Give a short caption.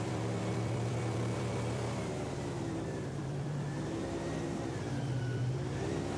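Airboat's engine and propeller running loud and steady while crossing river ice.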